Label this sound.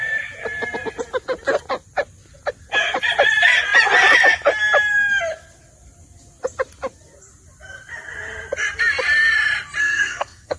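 rooster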